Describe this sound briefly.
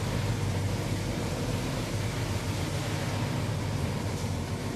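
Fishing trawler's engine running steadily with a low drone, under an even rush of noise from the boat at sea.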